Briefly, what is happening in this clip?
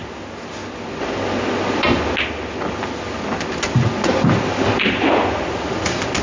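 Snooker balls clicking: the cue tip striking the cue ball and balls knocking together as shots are played, a scattered series of sharp clicks over soft room noise.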